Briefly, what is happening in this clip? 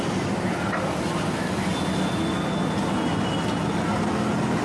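Steady street background din, mostly traffic rumble.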